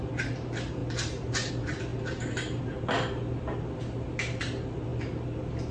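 Small sharp clicks at an even pace of nearly three a second as a timer is set by hand, then one louder knock about three seconds in and a few scattered clicks after, over a low steady hum.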